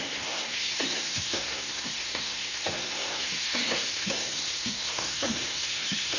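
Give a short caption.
Chicken pieces and shallots sizzling in butter in a non-stick wok.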